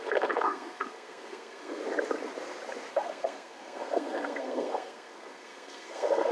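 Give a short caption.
Underwater recording of water gurgling and bubbling in uneven bursts.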